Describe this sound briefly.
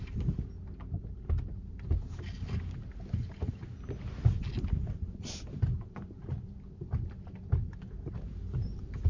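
Wind buffeting the microphone over open water.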